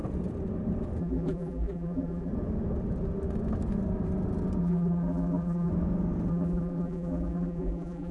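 Cabin noise of a Bombardier CRJ200 rolling on the ground after landing: its rear-mounted GE CF34 turbofans and the airflow make a steady, loud low drone. It comes in suddenly at the start and then holds steady.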